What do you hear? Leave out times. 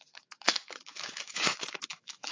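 Foil trading-card packs being torn open and handled, the wrappers crinkling and ripping in four long stretches with sharp snaps in between.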